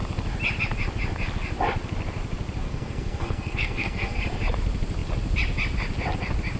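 An animal calling in short runs of rapid, high chattering notes, three runs a couple of seconds apart, over a steady low rumble.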